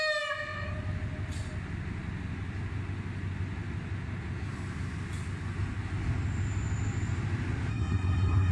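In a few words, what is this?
diesel locomotive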